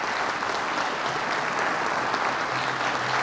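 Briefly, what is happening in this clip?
A concert audience applauding: the clapping starts suddenly and keeps going steadily.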